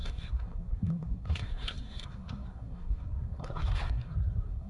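Hooked redfish splashing at the surface beside the paddleboard as it is played in: three short splashes, the loudest about four seconds in, over a steady low rumble.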